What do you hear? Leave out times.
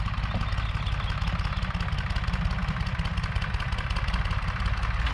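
Valmet 359D tractor's three-cylinder diesel engine running steadily as it pulls a seed drill across the field.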